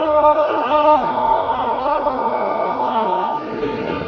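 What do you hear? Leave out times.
Osaka Municipal Subway 20 series electric train moving along a station platform, with running and wheel-on-rail noise. Its motor whine rises in pitch as it gathers speed.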